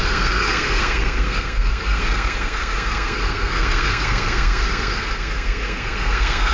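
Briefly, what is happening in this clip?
Wind buffeting the microphone of a camera carried by a skier going downhill, a steady low rumble. Over it.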